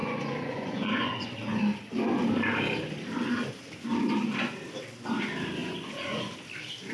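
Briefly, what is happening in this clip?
A group of piglets grunting.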